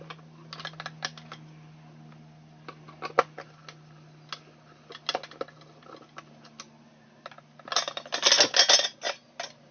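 Clicks, taps and knocks of a plastic floodlight housing and its parts being handled and taken apart by hand, with a louder spell of rattling and scraping about seven and a half seconds in. A faint steady low hum runs underneath.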